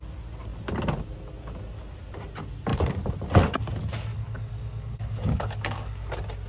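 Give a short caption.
Hard plastic panels of a compost bin knocking and clicking as they are pressed together and bolted, in irregular sharp knocks.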